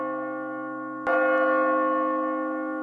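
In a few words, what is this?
church bell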